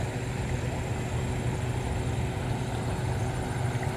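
Steady rushing of a fast-flowing river in flood, swollen by days of heavy rain, heard as an even noise with a low rumble.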